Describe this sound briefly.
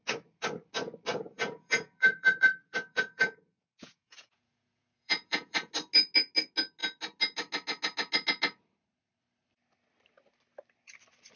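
Two fast, even runs of hammer strikes on steel, each strike ringing with a clear metallic tone.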